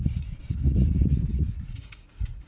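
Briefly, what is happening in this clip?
Fine-grit (2000–2500) wet-and-dry sandpaper rubbed back and forth by hand over a hazy plastic headlight lens, wet-sanding off the heat haze.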